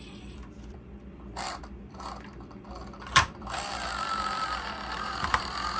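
Small electric motor and gear drive of an Axial SCX24 micro crawler whirring in short spurts, then running steadily as the truck drives off a trailer. A sharp knock about three and a half seconds in, as its wheels drop down from the trailer bed.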